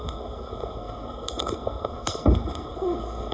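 Handling noise from the filming phone being moved and repositioned: a few light clicks, then a sharp knock about two seconds in followed at once by a dull thump, and a faint rustle after.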